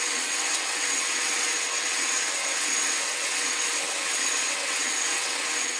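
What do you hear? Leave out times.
Handheld belt sander running over a spalted maple panel, sanding back the blue filler, with a vacuum pulling dust through a hose on the sander's dust port. The sound is a steady, dense rush with a constant high-pitched whine.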